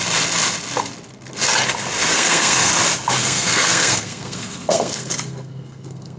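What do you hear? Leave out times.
Thin plastic wrapping bag crinkling and rustling in repeated bursts as it is pulled off and worked free by hand.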